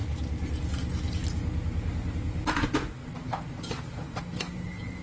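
Water bubbling and sizzling in a hot wok of stir-fried noodles, chicken and vegetables, with a couple of sharp clinks of a utensil against the wok about two and a half seconds in.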